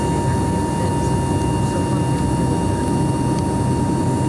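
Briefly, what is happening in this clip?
BAe 146-100's Lycoming ALF 502 turbofan engines running steadily while the jet taxis, heard inside the cabin: a constant low rumble with a steady whine over it.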